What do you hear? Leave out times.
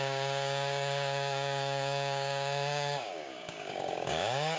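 Two-stroke chainsaw with a long bar cutting into a large tree trunk at full throttle.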